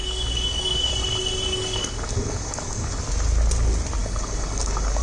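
Thin fish curry (jhol) bubbling at the boil in the pot, with a steady low rumble underneath.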